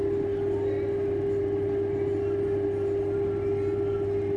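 Steady hum of the grow box's running fan: one constant mid-pitched tone over a lower drone, unchanging throughout.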